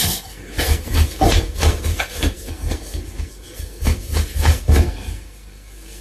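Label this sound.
dusting loaf tin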